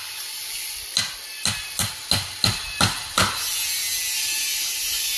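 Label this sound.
knocking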